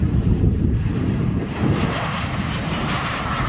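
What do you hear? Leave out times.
Jet engines of a Citilink airliner coming in to land, over a low wind rumble on the microphone.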